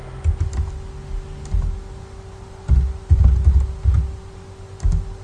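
Computer keyboard being typed on in short, irregular runs of keystrokes, with some dull low thuds, the heaviest a little after two and a half seconds in. A steady faint electrical hum runs underneath.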